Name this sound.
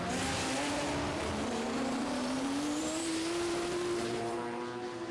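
race car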